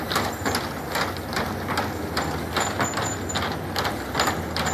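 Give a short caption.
Horse-powered treadmill in motion: a horse's hooves clomping on the moving wooden slats with a rapid, uneven clatter of the treadmill, over a steady low hum.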